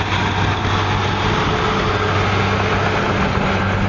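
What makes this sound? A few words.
combine harvester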